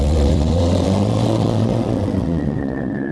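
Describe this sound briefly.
A low, steady engine-like rumble fading in.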